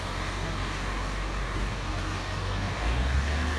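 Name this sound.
garbage truck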